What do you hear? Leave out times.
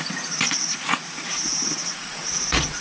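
Insects chirping in a steady rhythmic pulse, with a few sharp knocks and clicks from handling.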